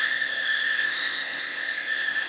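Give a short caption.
Corded electric drill spinning a 1-1/4-inch Lenox diamond hole saw through the wall of an antique claw-foot tub: a steady grinding whine that wavers a little in pitch as the bit cuts well.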